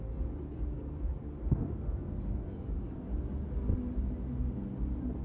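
Distant fireworks shells booming about three times, the clearest one about one and a half seconds in, over a steady low rumble with humming tones.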